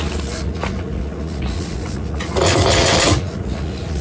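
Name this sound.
sewing machine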